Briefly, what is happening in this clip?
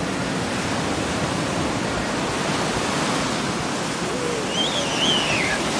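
Black Sea surf breaking and washing up the sand in a steady rush of waves. A few brief high calls cut through it.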